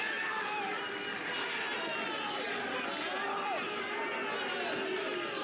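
Football crowd shouting and cheering after a goal, many voices overlapping at a steady level.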